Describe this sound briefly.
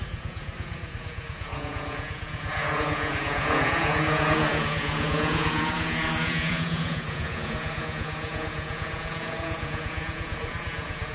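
F450 quadcopter's four electric motors and propellers buzzing overhead.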